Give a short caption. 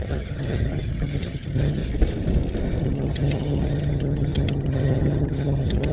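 Mondraker Panzer fat bike ridden over a rough dirt and gravel trail: a steady low rumble of the fat tyres and wind buffeting the onboard camera's microphone.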